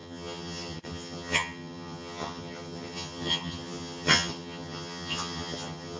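Cutlery clinking and scraping on dinner plates as people eat, with scattered small clinks and two sharper ones, about one and four seconds in.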